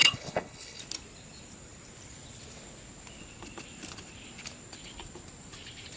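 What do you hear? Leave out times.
Hand tools scraping and rustling in dry sandy soil beside a hole.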